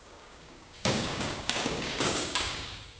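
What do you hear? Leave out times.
Sword sparring on foam mats: irregular thuds and taps from footwork and blade strikes.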